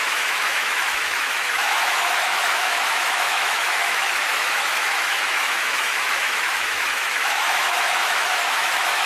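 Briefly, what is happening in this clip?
Audience applause: steady clapping from a large crowd.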